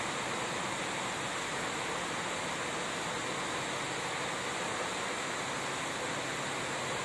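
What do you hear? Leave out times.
A steady, unbroken rushing noise at a constant level, with no distinct events in it.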